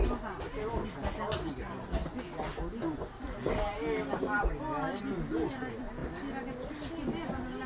Zugfahrt von Camogli nach Sestri Levante. Lebhafte Diskussionen der Zugreisenden. Tunnelgeräusche und Durchsage 'nächster Halt: Rapallo' (natürlich auf italienisch...)